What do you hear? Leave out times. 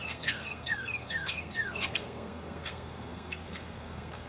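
Songbirds singing.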